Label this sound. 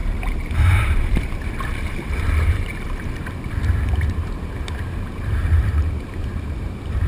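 water lapping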